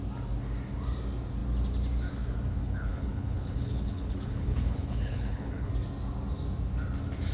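Steady low background hum with faint, scattered short bird calls, and one sharp click near the end.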